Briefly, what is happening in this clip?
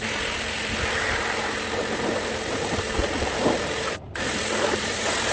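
Pressure washer running and jetting water onto a motorcycle: a steady hiss of spray over a steady motor hum.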